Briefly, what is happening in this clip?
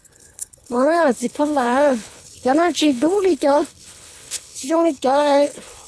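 A person's voice speaking in three short bursts of phrases, over a faint steady high hiss.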